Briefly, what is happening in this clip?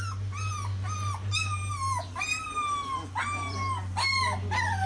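Young puppies crying.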